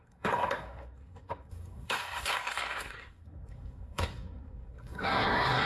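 Scattered metallic clinks and a short clatter as metal swivel casters and tools are handled and set down on a board, with one sharp click about four seconds in. Near the end a cordless drill starts and runs steadily, driving screws to fix a caster to the plywood.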